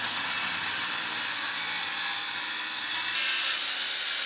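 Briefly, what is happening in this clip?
Power saw cutting wood, running steadily with a high whine.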